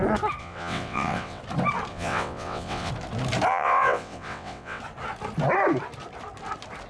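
Dogs at play, one dog giving a loud bark about three and a half seconds in and a shorter bark about two seconds later.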